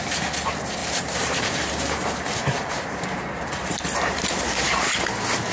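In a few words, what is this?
footsteps in snow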